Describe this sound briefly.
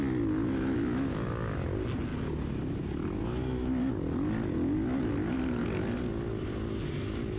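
The engine of a 2022 Gas Gas EX250F, a 250 cc four-stroke single-cylinder dirt bike, heard from on the bike while it races. The revs rise and fall continuously with the throttle and gear changes.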